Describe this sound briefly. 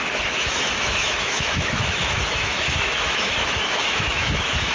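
Shallow rocky mountain stream rushing steadily, with irregular low gusts of wind buffeting the microphone.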